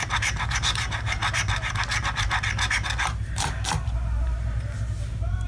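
A coin scratching the latex coating off a scratch-off lottery ticket in rapid, even back-and-forth strokes, which stop about three seconds in. Two sharp clicks follow.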